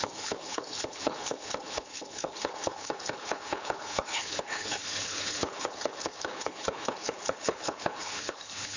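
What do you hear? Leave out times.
Chef's knife chopping garlic cloves on a wooden cutting board in runs of quick strokes with a few short pauses, over the steady sizzle of onions sautéing in oil in a frying pan.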